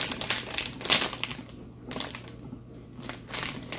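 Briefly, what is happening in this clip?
Clear plastic packaging bag crinkling and rustling as it is handled, in irregular crackles.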